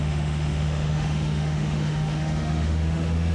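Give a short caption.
Truck engine running steadily at a low, even pitch.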